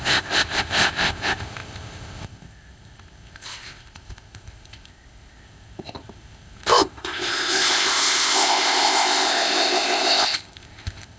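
Cordless drill running: a steady run, then short stuttering trigger bursts for about two seconds, then a pause with small clicks. About seven seconds in comes a second steady run of about three seconds, drilling through a metal L bracket into the wooden base of the bench.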